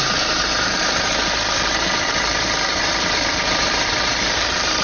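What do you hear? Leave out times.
An MG6's 1.9-litre turbo diesel engine idling steadily, just after its oil and filter change.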